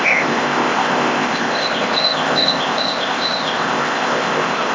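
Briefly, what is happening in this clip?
River water flowing with a steady rushing hiss.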